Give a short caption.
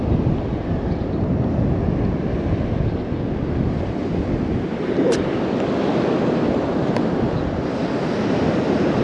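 Wind rumbling on the microphone over the steady rush of Gulf surf breaking on the beach.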